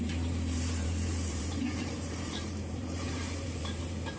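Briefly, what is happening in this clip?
Liquid sizzling and bubbling in a steel wok over a gas burner.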